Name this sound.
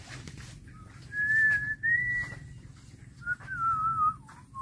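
whistling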